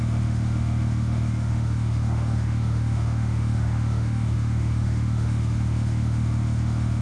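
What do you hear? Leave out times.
Kawasaki W800 Street's air-cooled parallel-twin engine through its stock exhaust, running under way at a steady engine speed, its note holding one even pitch throughout.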